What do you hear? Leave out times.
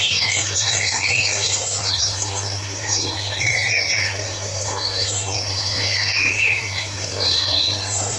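Dawn chorus: several songbirds singing at once, with fast trills, chirps and gliding notes, over a steady low hum.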